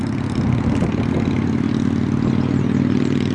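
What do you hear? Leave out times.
An engine running steadily, a low hum whose pitch holds level.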